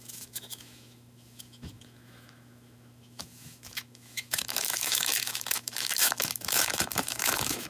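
Trading card pack wrapper being torn open, crinkling and ripping loudly for about the last four seconds, after a few faint taps.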